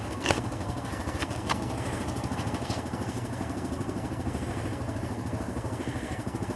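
ATV and side-by-side engines idling while they warm up on a cold morning: a steady low hum with a quick, even pulse. A few short clicks come about half a second and one and a half seconds in.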